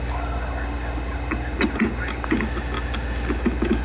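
A few short clicks and knocks as a VHS tape is handled and fitted onto a tape cleaning machine, the loudest a sharp click about halfway through. A steady low hum runs underneath.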